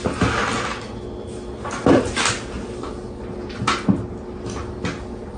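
Small plastic clicks and knocks of LEGO Technic pieces being handled and picked up: one sharp click about two seconds in, then a few fainter ones.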